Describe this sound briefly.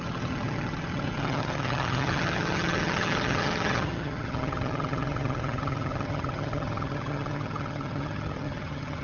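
2020 Harley-Davidson Sport Glide's Milwaukee-Eight 107 V-twin running through a Jekill & Hyde exhaust on the move. It cruises steadily.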